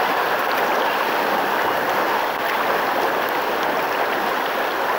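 Seawater lapping and washing over shore rocks: a steady splashing hiss of small waves.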